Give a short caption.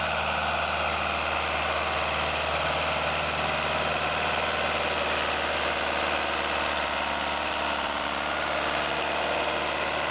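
Ursus C-360 tractor's four-cylinder diesel engine running steadily under load, pulling a disc harrow through ploughed soil.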